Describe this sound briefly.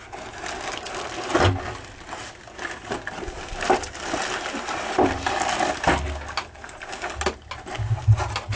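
Unpacking a boxed toy: plastic and cardboard packaging crinkling and rustling as parts are handled, with a few sharp clicks and knocks.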